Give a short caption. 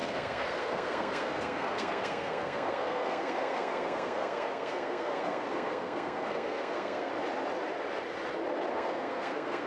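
Old-type passenger coach running along the line, heard from inside the car: a steady rumble of wheels on rails with rail-joint clicks.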